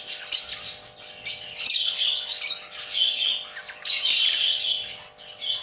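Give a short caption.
Caged lovebirds calling.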